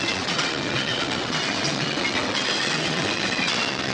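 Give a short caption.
Conrail intermodal freight train rolling past.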